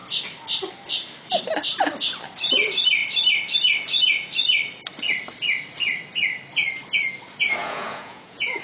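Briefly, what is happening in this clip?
Birds calling.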